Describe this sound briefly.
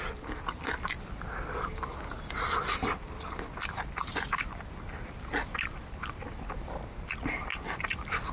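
A person eating: chewing and biting food, with many sharp clicks and wet smacks and a few louder crunches.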